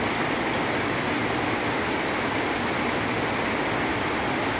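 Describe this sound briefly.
Heavy tropical downpour: a steady hiss of rain falling on leaves and soil, mixed with muddy runoff water rushing down the slope.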